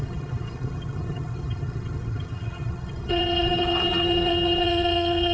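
Car horn sounding one long, steady blast of about two and a half seconds, starting a little past three seconds in and cutting off abruptly. Under it is the low rumble of the car on the road.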